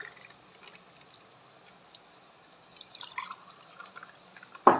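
Papaya juice poured from a steel vessel over ice into steel tumblers: faint liquid pouring and splashing with a few light clicks. A single sharp knock comes near the end and is the loudest sound.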